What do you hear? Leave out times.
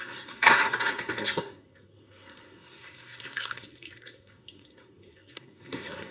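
Hands stirring and lifting cut green beans in a basin of water to rinse them: several separate sloshing, splashing surges.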